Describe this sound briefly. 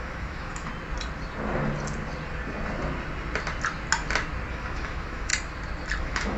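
Small, irregular clicks and crunches of eating: chopsticks tapping a plate and chewing crunchy shredded green papaya salad.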